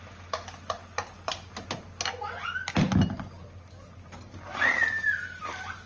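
A string of light knocks and clicks, with a heavier low thump about two and a half seconds in. Two short high vocal sounds also come through: a brief rising one just before the thump and a longer one near the end that rises and then falls.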